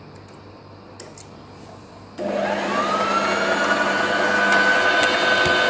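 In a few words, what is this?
sewing machine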